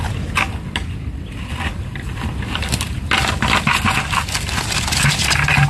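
Rustling, scraping and clicking of a collapsible mesh crab trap's netting and wire hoops being handled and shaken over a bucket, with a dense burst of clicks and rattles a little past halfway and two soft thumps near the end.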